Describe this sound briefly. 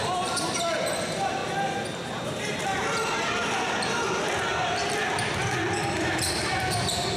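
Live basketball game sound: the ball bouncing on the hardwood court during play, over a crowd talking and calling out.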